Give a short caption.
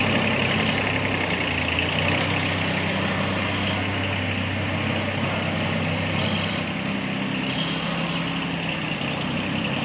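Kubota B1502 compact tractor's small diesel engine running steadily at idle.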